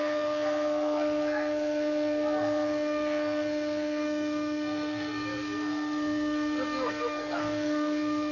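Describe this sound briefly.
Steady machine hum at one pitch, with an overtone, from a running auto-tool-change CNC router, with faint scattered workshop sounds over it.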